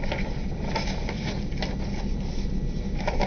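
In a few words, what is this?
hum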